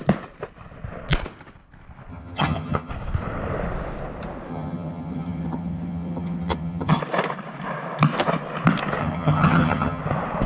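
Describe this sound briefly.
A series of shotgun shots, about ten sharp bangs at irregular intervals, from guns firing at driven game birds.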